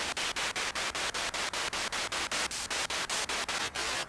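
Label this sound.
spirit box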